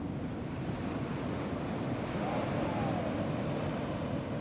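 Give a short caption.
Ocean surf washing onto the beach.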